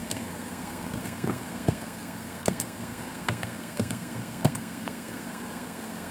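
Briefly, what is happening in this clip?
Computer keyboard being typed on: irregular key clicks, a dozen or so spread unevenly, over a low steady hum.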